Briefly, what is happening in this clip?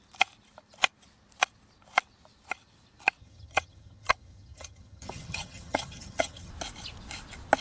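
Kitchen knife on a wooden cutting board.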